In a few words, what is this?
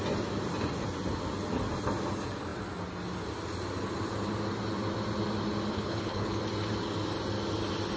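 excavator engine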